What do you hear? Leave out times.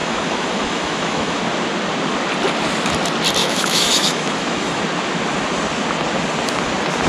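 Steady outdoor rushing hiss.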